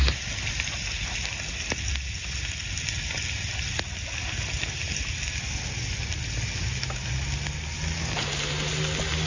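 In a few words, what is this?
frying meat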